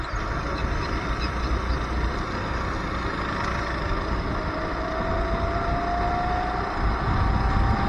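Racing kart engine heard from onboard at speed, its pitch climbing slowly in the second half as the kart accelerates. Heavy wind buffeting on the camera microphone.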